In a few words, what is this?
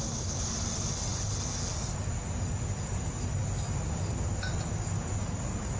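insects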